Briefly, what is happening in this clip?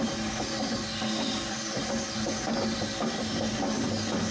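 Wooden spatula stirring and scraping around a metal saucepan of hot milk with lumps of seized caramel, a run of short irregular scrapes, over a steady low hum.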